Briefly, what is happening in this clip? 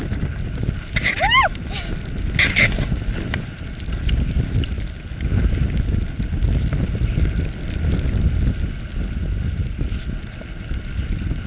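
Wind buffeting the microphone of a handlebar-mounted camera over the low rumble of a fat bike riding on packed snow.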